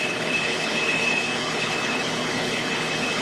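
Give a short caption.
Bandsaw running freely with no wood in the blade: a steady high-pitched whine over a low hum.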